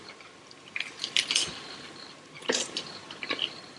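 A person chewing a mouthful of egg sandwich on sourdough bread. The mouth sounds are quiet, with a few brief crunchy clicks about a second in and again around three seconds in.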